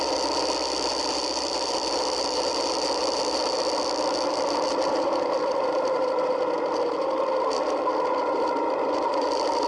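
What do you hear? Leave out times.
Yamaha Midnight Star 1900's V-twin engine running at a steady cruise.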